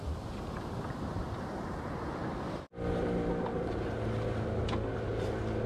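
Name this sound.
boat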